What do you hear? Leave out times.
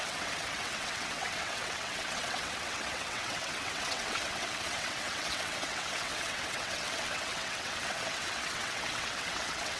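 Steady rushing, swirling water of a whirlpool vortex.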